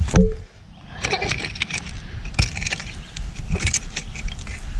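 A sharp knock near the start, then irregular dry scraping and small clinks of glass shards and dirt being worked by hand around a buried glass bottle.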